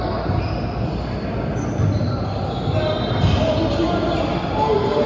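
A basketball bouncing on a hardwood gym floor, with players' and spectators' voices echoing in the large hall.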